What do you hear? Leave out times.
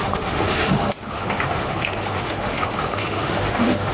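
Pork hamonado sauce simmering in an open pot: a steady bubbling with small pops, over a faint low hum.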